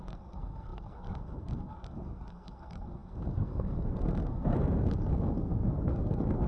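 Wind noise on the microphone of a camera carried on a moving bicycle, riding into a headwind: a loud, low, rumbling buffet that eases somewhat about a second in and swells again from about three and a half seconds.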